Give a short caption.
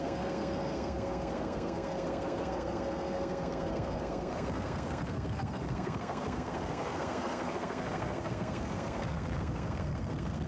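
Helicopter running steadily: a loud, continuous mix of rotor chop and engine noise heard from the cabin.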